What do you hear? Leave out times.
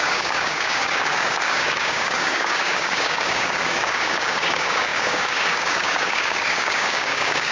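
Concert-hall audience applauding steadily.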